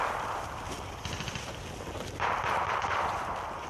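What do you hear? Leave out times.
Gunfire echoing through woodland.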